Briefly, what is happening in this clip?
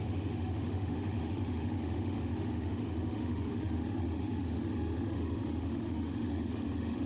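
Diesel locomotive approaching with a train of coaches.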